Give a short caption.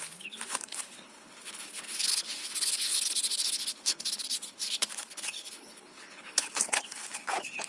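Gravel crunching and clattering under an old ceramic sink as it is handled and set down on the stones, with many small knocks.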